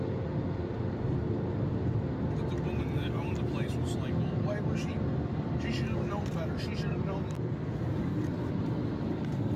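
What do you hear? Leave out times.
Steady road and engine noise inside the cabin of a moving car, with muffled voices at times.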